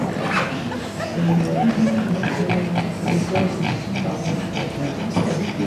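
Sounds from Pekingese dogs, with quiet murmured voices and scattered small knocks and rustles.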